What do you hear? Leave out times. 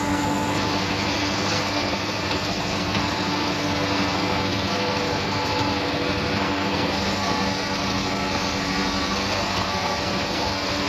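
Farm tractor engine running steadily under load while the tractor pulls through potato rows. It is heard from the driver's seat, right behind the upright exhaust pipe.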